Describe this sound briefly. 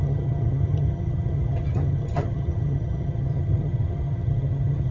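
Inside the cab of a shunting locomotive under way.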